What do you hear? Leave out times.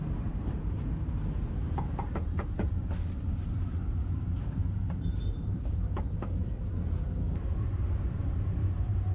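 Meat cleaver chopping meat on a round wooden chopping board: irregular runs of sharp knocks, over a steady low rumble.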